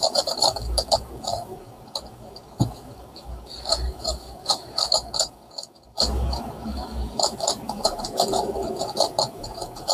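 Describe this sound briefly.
A megaminx puzzle turned quickly by hand in a speedsolve: rapid, irregular plastic clicks and clacks as the faces are turned, coming in bursts.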